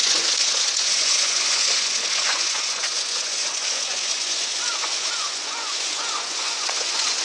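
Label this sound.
bonfire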